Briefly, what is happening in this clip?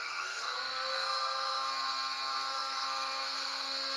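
Parkside cordless angle grinder running free with no load at its top speed setting, about 10,000 rpm.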